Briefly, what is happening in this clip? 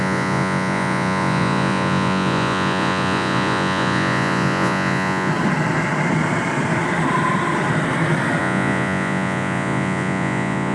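1989 Mercedes-Benz 300SE's 3.0-litre inline-six engine idling steadily.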